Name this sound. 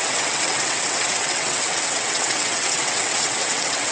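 rain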